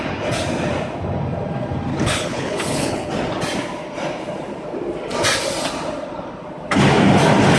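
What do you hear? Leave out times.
CNC rebar bending center running, its bending heads travelling along their rail with a steady mechanical rumble.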